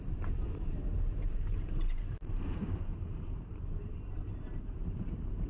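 Low, steady rumble of a car driving slowly, with wind buffeting the microphone, broken by a brief dip about two seconds in.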